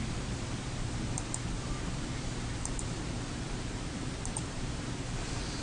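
Computer mouse clicking: three pairs of quick clicks, about a second and a half apart, over a steady low hum and hiss.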